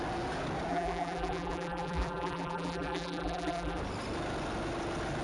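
Go-kart engine running at speed, heard from on board the kart, its pitch rising a little and falling back, under a steady rush of noise.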